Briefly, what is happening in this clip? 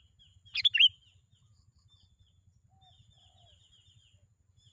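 Sooty-headed bulbul calling.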